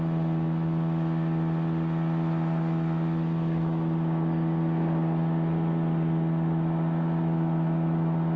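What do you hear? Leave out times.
An engine running at a constant speed, giving one steady low tone with overtones that never changes in pitch or loudness.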